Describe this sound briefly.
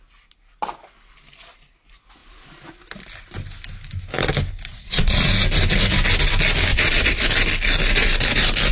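Velcro hook-and-loop strips being peeled apart one by one.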